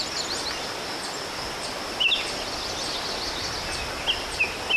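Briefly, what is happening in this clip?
Forest nature ambience: scattered short, high bird chirps that come in small bunches, over a steady high-pitched drone.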